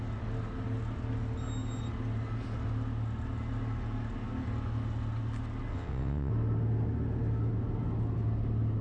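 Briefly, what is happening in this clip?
John Deere 7600 tractor running steadily under load, driving a PTO rotary cutter through pasture grass, heard from inside the cab as a steady low hum.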